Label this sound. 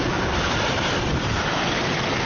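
freight train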